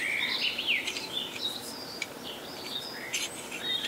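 Birds singing faintly: a run of short chirps and whistled notes that slide up and down in pitch.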